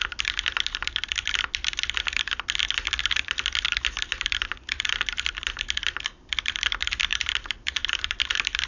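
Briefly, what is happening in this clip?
Continuous fast typing on a Noxary 378 mechanical keyboard with Gateron Ink switches lubed with Krytox 205g0, a 5mm polycarbonate plate on a gasket mount, and GMK keycaps: a dense stream of deep but poppy keystrokes, broken by a few brief pauses.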